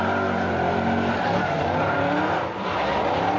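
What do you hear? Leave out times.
BMW E30 drift car's engine at high revs, its pitch rising and falling as it drifts, with the rear tyres spinning and squealing.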